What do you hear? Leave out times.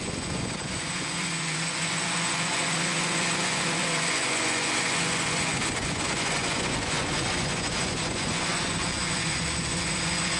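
Quadcopter's electric motors and propellers whirring steadily in flight, the pitch stepping up and down with the throttle.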